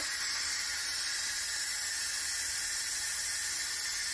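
Instant Pot electric pressure cooker venting through its steam-release valve: a steady hiss of escaping steam that starts suddenly. This is the quick release of the remaining pressure after the cook and a few minutes of natural release.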